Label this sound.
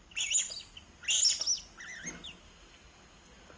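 squeaky toy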